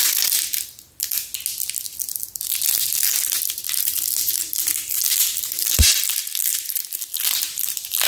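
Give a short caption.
Clear plastic lollipop wrapper crinkling as it is twisted and pulled off a round hard-candy lollipop by hand, in bursts with short pauses.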